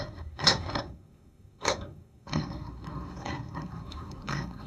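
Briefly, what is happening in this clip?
Restored two-speed chain-driven hand drill being cranked.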